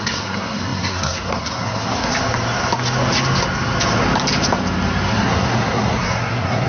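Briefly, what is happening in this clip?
One-wall handball rally: sharp slaps of the rubber ball off hands.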